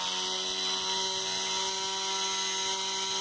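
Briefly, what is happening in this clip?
CNC router spindle running with a small end mill carving wood: a steady whine over the noise of cutting.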